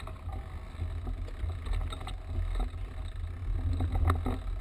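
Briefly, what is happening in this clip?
Mountain bike riding a sandy dirt trail: wind rushing over the handlebar camera's microphone with a steady low rumble, and frequent clicks and knocks from the bike rattling over bumps.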